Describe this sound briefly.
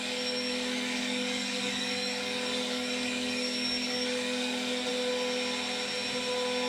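CNC wood router's spindle running and its bit cutting a groove into a wooden door panel.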